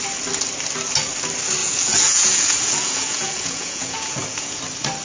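Whole fish sizzling in oil on a hot wire grill rack as it is turned over with two knives, the sizzle swelling briefly about two seconds in. A few light clicks of the knife blades against the metal rack.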